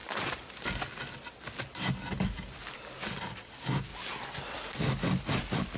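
Boots crunching in snow and wooden poles knocking as they are handled and set in place, in irregular sharp steps and knocks.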